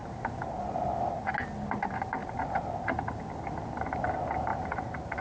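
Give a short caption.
Hands working wiring at a metal A/C disconnect box: scattered, irregular small clicks and taps of wire, plastic and metal being handled.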